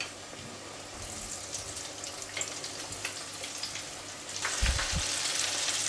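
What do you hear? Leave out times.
Flour-coated chicken wings deep-frying in hot oil.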